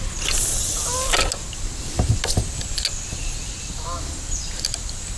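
Scattered sharp clicks and light knocks from a spinning reel and cork-handled rod being handled in a plastic kayak, about eight in all, with a few faint short chirps over a quiet background.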